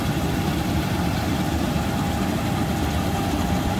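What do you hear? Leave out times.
Claas Avero 240 combine harvester running steadily while harvesting oats: the diesel engine and threshing machinery drone as the machine drives past with its header cutting.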